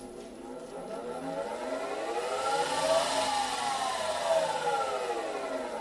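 Electric lumber-cutting saw switched on and running: the motor gives a steady hum with a whine of several tones that glide up and down, crossing about halfway through.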